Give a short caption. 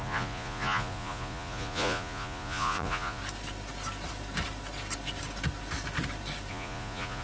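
Light plastic clicks and knocks as a circuit board is handled and pushed back into the yellow plastic housing of an AU Ford Falcon body control module.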